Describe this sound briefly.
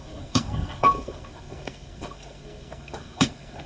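Wooden club striking babassu nuts held on an upturned axe blade, hand-cracking them.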